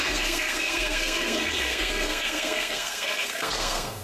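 Toilet flushing, a rush of water that is loudest at the start and tapers off over about three and a half seconds, with a brief swell of noise near the end.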